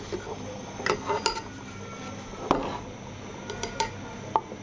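Steel ladle stirring and scooping in a pot of thick beef paya gravy, clinking sharply against the pot about five times.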